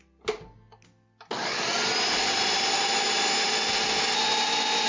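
A single sharp clack about half a second in, then a countertop blender switched on about one and a half seconds in, its motor running steadily with a high whine as it purées fresh shallots, garlic, ginger, turmeric and chili into a spice paste.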